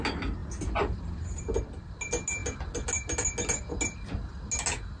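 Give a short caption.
Metal teaspoons clinking against small glass dessert bowls and tea glasses.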